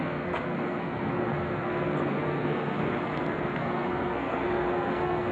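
Nissan forklift's propane engine running steadily, a low hum under a noisy wash, fading in at the very start.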